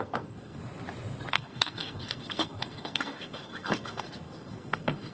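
Scattered light clicks and knocks from handling a paper carton and an aluminium pot on a cassette gas stove as white dashi stock is poured in, over a steady low background hiss.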